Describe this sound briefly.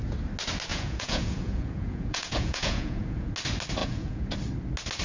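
Roman candles firing.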